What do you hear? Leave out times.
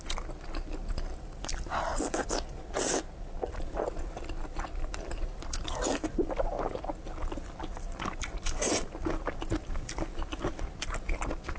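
Close-miked eating of soft, sticky braised pork belly (hong shao rou): biting and chewing with irregular wet mouth clicks, and a few louder bites now and then.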